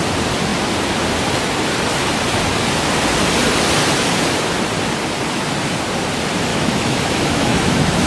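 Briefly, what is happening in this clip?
Ocean waves surging into a rocky cove and breaking over dark volcanic boulders.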